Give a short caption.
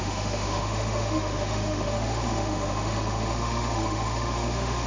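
JCB backhoe loader's diesel engine running as the front bucket pushes through soil and rocks.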